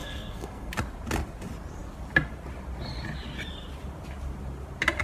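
Mostly quiet, with a few faint clicks and taps from a kitchen knife cutting a cake against a ceramic plate. The sharpest tap comes about two seconds in, and a quick cluster of clicks comes near the end.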